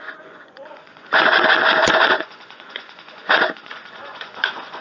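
Airsoft electric rifle firing on full auto: a burst of about a second starting just over a second in, with one sharp crack in the middle of it, then a short burst about three and a half seconds in.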